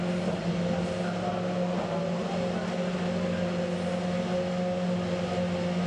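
A steady engine drone holding one constant pitch, with a hiss of noise over it. It does not rise or fall the way a passing car does.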